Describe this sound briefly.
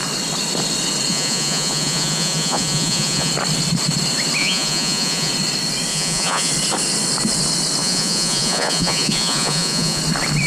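Insects droning in a steady, thin, high-pitched buzz, with a few faint ticks and short chirps over it.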